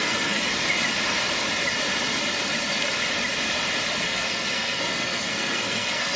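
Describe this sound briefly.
Steady outdoor background hiss.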